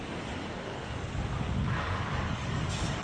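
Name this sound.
tennis racket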